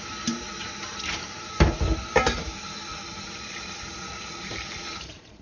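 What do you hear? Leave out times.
Kitchen tap running into a sink while vegetables are rinsed in a stainless-steel colander, with several sharp knocks and clatters of the metal colander.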